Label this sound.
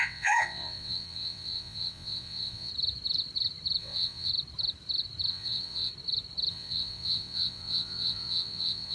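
rooster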